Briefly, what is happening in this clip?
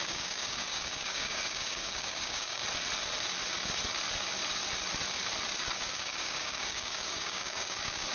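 Jaipan 1100-watt mixer grinder running flat out, its samurai blades grinding dried turmeric into fine powder in a stainless-steel jar.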